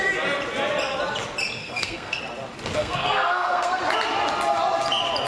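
Handball being played in a sports hall: players' voices shouting over short, high squeaks of shoes on the hall floor and the thud of the ball bouncing, all with hall echo.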